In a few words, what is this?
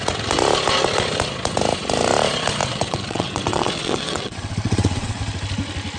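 motorcycle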